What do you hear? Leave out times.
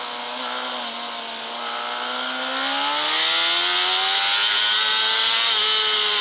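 Honda CBR600RR inline-four engine at high revs under full track riding, its pitch rising and falling in long swells through acceleration and braking.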